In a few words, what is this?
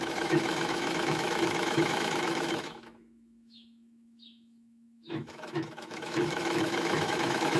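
sewing machine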